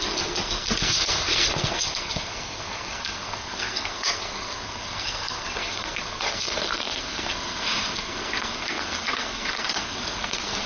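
Two cats eating from food bowls: faint, irregular small clicks and crunches, with one sharper click a little before halfway.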